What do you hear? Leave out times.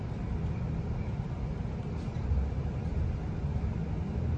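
The Cummins ISB 6.7 diesel of a BCI Citirider 12 bus running steadily under way, with tyre and road noise, heard from inside the passenger cabin.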